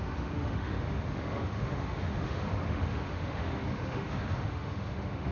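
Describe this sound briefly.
Steady low rumble and hiss of subway station ambience, with a faint steady tone or two above it.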